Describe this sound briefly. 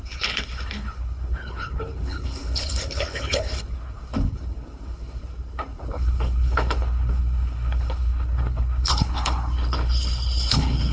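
Camping gear handled on a wooden table, with scattered knocks and clatter.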